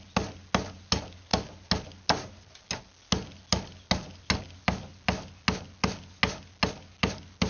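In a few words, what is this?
axe chopping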